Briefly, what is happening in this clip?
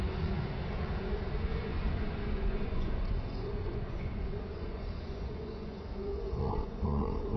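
A muffled low rumble with wavering, drawn-out tones.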